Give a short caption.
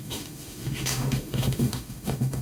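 Light, scattered clicks and taps of a pointed craft tool and fingertips pressing small foam adhesive dots onto a paper strip on a cardboard mat.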